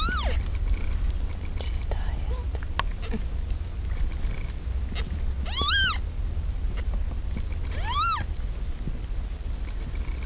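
Cat mewing faintly: three short high-pitched mews, each rising then falling in pitch, one at the start, one about six seconds in and one about eight seconds in.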